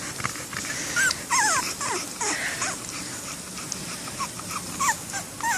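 Four-week-old American pit bull terrier puppies whimpering: a string of about a dozen short, high squeaky whines, each bending down or up in pitch.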